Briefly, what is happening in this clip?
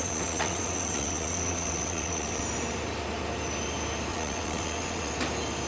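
Passenger train coaches rolling slowly into a station, their wheels squealing with thin high steady tones over a low rumble. A couple of sharp clicks come from the wheels passing rail joints.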